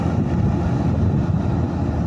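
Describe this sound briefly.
Sonalika DI-50 RX Supreme tractor's diesel engine running steadily as it works through a flooded paddy field.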